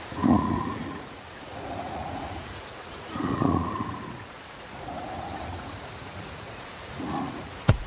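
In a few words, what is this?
gorilla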